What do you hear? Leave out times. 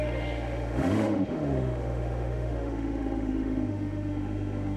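Toyota GR Supra engine started close to its exhaust tailpipes.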